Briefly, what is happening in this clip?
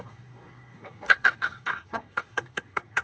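Aseel chicken clucking: faint scattered clucks.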